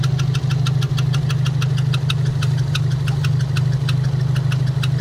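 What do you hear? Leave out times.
Nissan SR20DET turbocharged four-cylinder engine idling.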